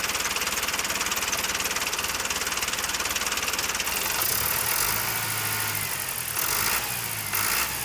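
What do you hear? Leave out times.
An engine running steadily for a tractor.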